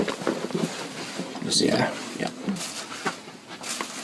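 Soft, low voices talking, with a few faint clicks and rustles.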